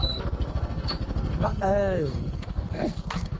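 Honda scooter's small single-cylinder engine running as it rides over a dirt track, with rapid low pulsing throughout. A person gives a drawn-out vocal call that falls in pitch about one and a half seconds in.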